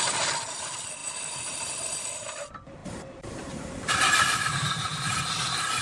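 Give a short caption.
A turning tool scraping into wood spinning on a large wood lathe: a steady rasping cut with ringing tones over it, breaking off briefly a few times.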